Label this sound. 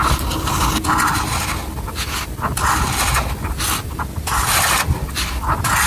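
marker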